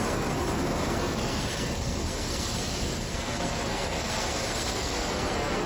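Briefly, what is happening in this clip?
Water jets of a Ryko SoftGloss MAXX 3 touch-free car wash spraying against the car's body and windows, heard from inside the cabin as a steady rushing hiss.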